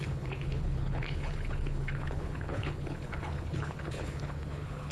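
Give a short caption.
A person chewing a bite of pizza close to the microphone, with scattered soft mouth clicks.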